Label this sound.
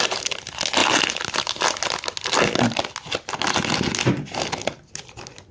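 card pack wrapper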